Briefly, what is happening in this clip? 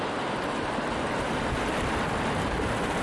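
Surf washing onto the beach with wind buffeting the microphone.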